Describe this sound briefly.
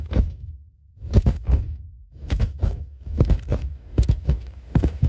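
Racehorses' hooves galloping on turf: heavy thudding hoofbeats in groups of two or three, coming faster and faster.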